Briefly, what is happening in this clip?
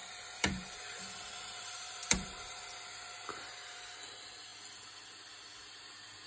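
Handling noises inside a 3D printer.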